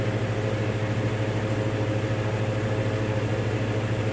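Steady low hum with a faint hiss underneath, unchanging throughout: background room noise.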